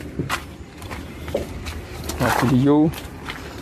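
A man's voice saying one drawn-out word about halfway through, over a low steady background hum with a few faint taps.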